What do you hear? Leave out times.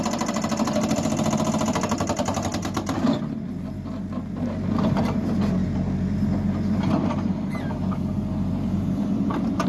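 Hydraulic rock breaker on a HİDROMEK backhoe loader hammering rock in a fast, steady pounding.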